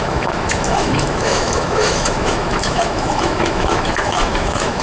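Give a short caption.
Close-miked mouth sounds of a person chewing a mouthful of khanom jeen rice noodles in coconut curry with fresh vegetables.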